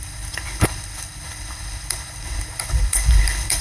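Light, sharp clicks and low knocks from the metal levers of a 1978 Cadillac Eldorado windshield wiper motor being handled by hand. The clicks come in the last two seconds, several in quick succession.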